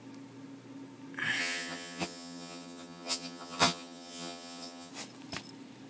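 Plastic binder pages being handled and turned: a rustling swish of the sleeves about a second in, then a run of sharp clicks and taps as the page flips over and settles.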